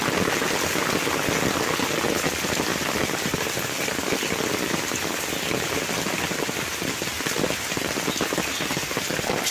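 Rain falling steadily: a constant hiss with many separate drops striking close by.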